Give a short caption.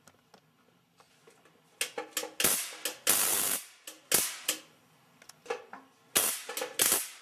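Tesla coil discharging, its sparks crackling in loud bursts.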